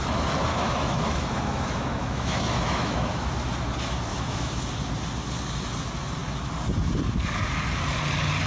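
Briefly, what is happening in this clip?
Fire engine's diesel engine running steadily while a fire hose sprays water onto a burning box truck, with wind on the microphone.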